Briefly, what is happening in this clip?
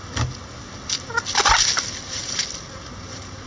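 Bantam chickens calling and clucking at close range in a few short, scattered notes.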